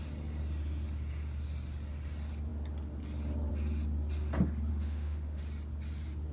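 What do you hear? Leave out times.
Aerosol can of matte spray paint hissing in bursts with short breaks, over a steady low hum.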